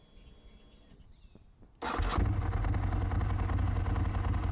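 Ducati 916's V-twin engine is spun over by the starter on a new lithium battery and fires up almost at once about two seconds in, then runs steadily.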